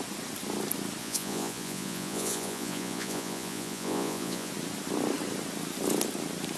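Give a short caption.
A cat purring steadily and faintly while it gnaws kernels off a corn cob, with small scattered clicks from the chewing.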